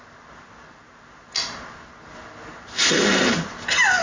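A woman's short laugh near the end, after a single sharp click about one and a half seconds in; otherwise quiet room tone.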